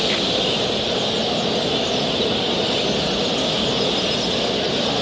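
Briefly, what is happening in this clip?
Steady din of many caged canaries and finches chirping and singing at once, filling the hall.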